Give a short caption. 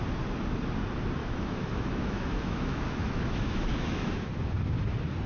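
Wind buffeting the microphone over the steady wash of breaking surf.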